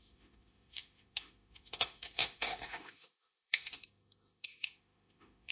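Scattered light clicks and rustles of small metal craft parts being handled: beading wire drawn through a thin perforated metal disc, a small charm and a silver crimp tube, with needle-nose pliers closing on the work near the end. The clicks are irregular, with the sharpest about three and a half seconds in.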